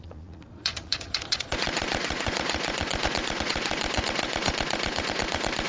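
Tippmann TG-900 hand-cranked 9mm Gatling gun firing: a few lighter clicks, then a fast, evenly spaced string of shots for about four seconds that stops abruptly.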